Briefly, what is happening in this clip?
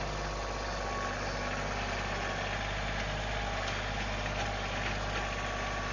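Kioti compact diesel tractor engine running steadily while the front loader works a stump bucket into the ground to dig a hole.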